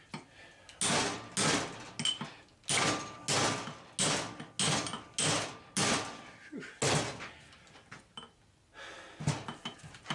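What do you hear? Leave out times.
Hammer blows on a blunt steel punch made from a cut-off railroad spike, driving the copper windings out of a golf cart charger's transformer core.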